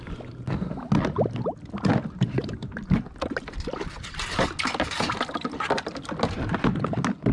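Shallow water sloshing and splashing around a floating plastic crab tub as a blue swimmer crab goes in from a wire scoop net, with several sharp knocks against the tub.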